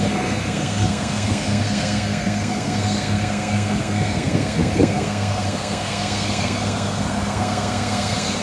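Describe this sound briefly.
Airport apron noise while a twin-engine jet airliner taxis: a steady low engine hum that pulses rhythmically under a constant rush of noise.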